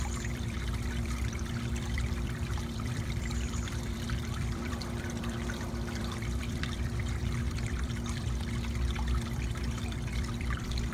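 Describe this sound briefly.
Garden pond water feature with water trickling steadily over rocks, under a faint steady low hum.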